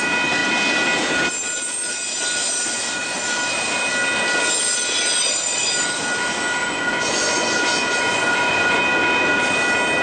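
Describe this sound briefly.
BNSF freight train of autoracks and boxcars rolling past, its steel wheels squealing and clattering on the rails, with the grade-crossing signal bell ringing steadily.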